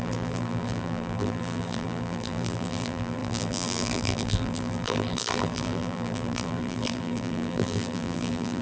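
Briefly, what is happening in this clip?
Thick paper wrapping of a pla pla firecracker being picked apart and torn by hand.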